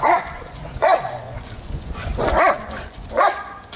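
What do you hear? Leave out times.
Bouvier des Flandres dogs barking excitedly in repeated bursts of quick barks, with a few short gaps.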